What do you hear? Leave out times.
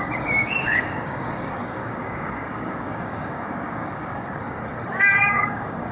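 Siamese cat meowing: several short meows.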